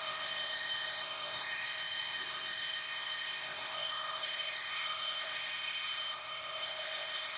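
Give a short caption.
Canless Air O2 Hurricane electric duster's fan motor spinning up to a steady, high whine as it blows air.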